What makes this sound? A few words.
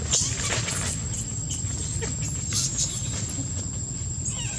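monkey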